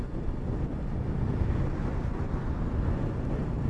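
Steady wind rush buffeting the microphone on a moving motorcycle, with the engine's low rumble underneath.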